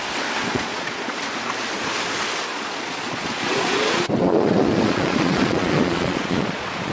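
Sea waves washing against shoreline rocks, with wind blowing on the microphone. The sound changes suddenly about four and a half seconds in.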